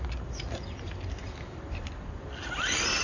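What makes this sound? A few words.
RC car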